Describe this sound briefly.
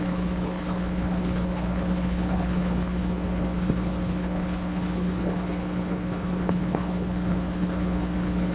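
Steady electrical mains hum on the recording.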